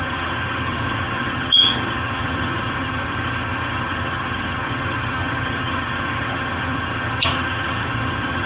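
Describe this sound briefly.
Steady low electrical hum with a faint buzz above it.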